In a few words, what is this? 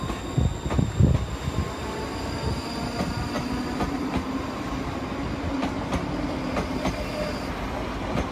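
electric train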